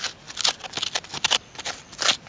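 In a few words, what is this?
crunching steps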